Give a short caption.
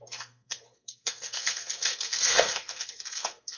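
Trading cards being flipped and shuffled through the hands, a crisp card-on-card clicking and sliding.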